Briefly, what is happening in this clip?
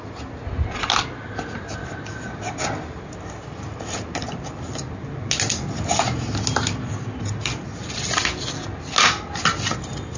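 Cardboard packaging of a glucometer kit being handled and unpacked.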